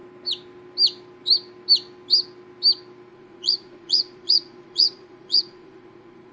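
Newly hatched chicken chick peeping: eleven short, high peeps, each falling in pitch, about two a second, stopping about five and a half seconds in. A faint steady hum runs underneath.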